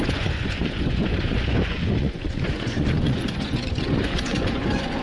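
Mountain bike ride through an action camera's microphone: wind rushing over the mic, tyres rolling over dirt and wooden bridge planks, and a constant rattling clatter from the bike. It starts abruptly about half a second in.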